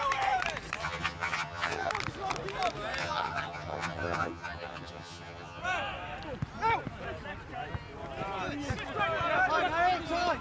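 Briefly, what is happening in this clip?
Footballers shouting and calling to each other across an open grass pitch during play.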